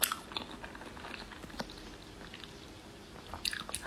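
Soft mouth clicks and chewing of a squeeze-pack enzyme jelly, with a short cluster of clicks near the end as the jelly stick goes back to the lips.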